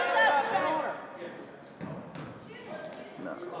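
A basketball being dribbled on a wooden gym floor, a run of bounces, with voices shouting in the first second.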